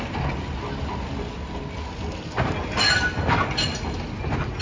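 Hiroshima Electric Railway tram No. 101 running slowly over street track through a curve: a low rumble with a few sharp metallic clacks and brief ringing from the wheels on the rails, about three seconds in and again near the end.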